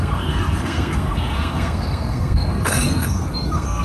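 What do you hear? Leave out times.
Small birds chirping again and again over a low steady rumble.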